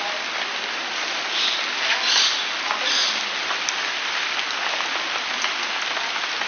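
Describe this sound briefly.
A steady, even hiss like rain falling, with faint voices now and then and a few soft clicks.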